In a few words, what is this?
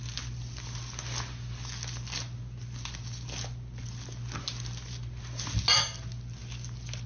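crunchy slime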